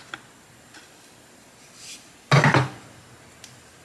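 Hammer knocks at a wooden workbench during chisel work on a small wood block: two light taps just after the start, then a quick cluster of loud knocks about two and a half seconds in.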